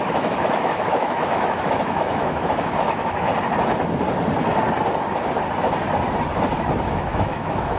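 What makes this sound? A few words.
passenger train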